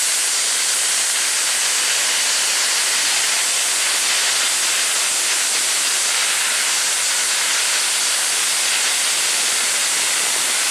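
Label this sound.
steam locomotive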